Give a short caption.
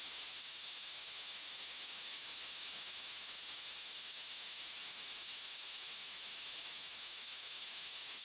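Chicken pieces sizzling steadily in hot oil in a frying pan: an even, loud hiss.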